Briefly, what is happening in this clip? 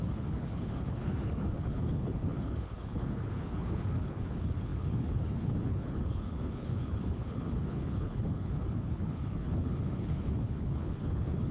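Distant Boeing 737-800 jet engines on approach: a steady low rumble with no breaks.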